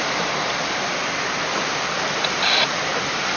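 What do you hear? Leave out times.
Steady rushing noise of a swollen, muddy river in flood, broken by a few short louder bursts.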